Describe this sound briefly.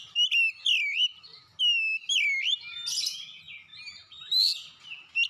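Oriental magpie-robin (kacer) singing at length: quick, varied phrases of clear whistled notes, many of them sweeping up and down, coming in bursts with short pauses between.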